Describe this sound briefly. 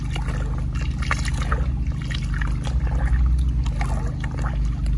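Muddy water sloshing and trickling as a gold pan is swirled and dipped to wash out sediment.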